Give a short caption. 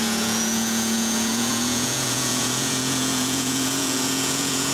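Pulling vehicle's engine under load on a pull.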